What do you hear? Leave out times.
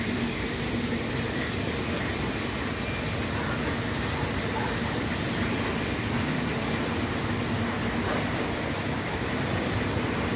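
Passenger coaches of a steam-hauled train rolling past on the rails: a steady rumble of wheels on track.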